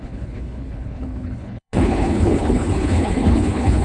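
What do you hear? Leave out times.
A modern low-floor tram running along grass-covered track, a steady low rumble.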